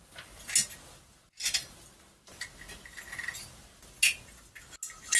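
A few small metal clinks and taps as stainless steel head nuts are handled and threaded onto the cylinder head studs; the loudest clink comes near the end and rings briefly.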